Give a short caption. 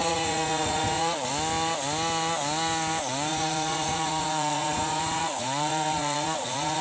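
New West 588 two-stroke chainsaw running at full throttle while bucking a teak log.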